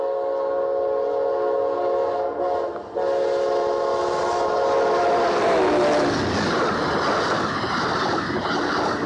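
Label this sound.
train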